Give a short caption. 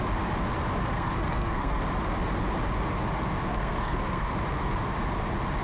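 Car engine and road noise heard inside the cabin while driving, loud and steady.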